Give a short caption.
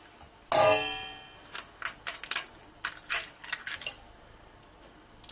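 Eggs being cracked on the rim of a stainless steel mixing bowl: scattered crackling clicks of shell breaking apart.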